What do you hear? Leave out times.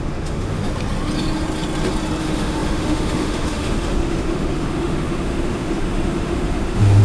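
Fresh-beans-to-cup coffee vending machine working on a hot drink.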